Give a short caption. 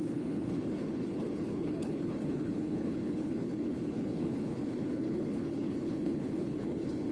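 Steady cabin noise inside a Boeing 737-800 in flight, from the CFM56 jet engines and the air rushing past the fuselage. It holds an even level, heaviest in the low-middle range.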